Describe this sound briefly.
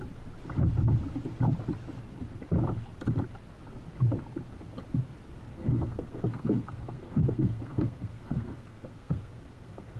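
Choppy sea water slapping and sloshing against a plastic sit-on-top kayak's hull, in irregular low knocks and splashes.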